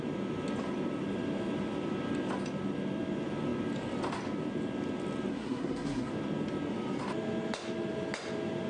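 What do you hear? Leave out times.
Steady rush of a propane gas forge burner as the steel bar heats.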